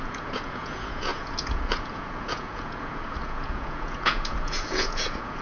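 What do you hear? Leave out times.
Close-miked eating of jajangmyeon, wheat noodles in black bean sauce.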